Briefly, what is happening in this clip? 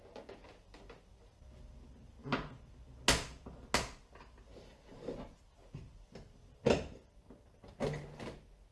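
Hollow plastic knocks and clunks, about half a dozen at irregular intervals, as cable and fishfinder parts are handled and set down on a plastic kayak's deck.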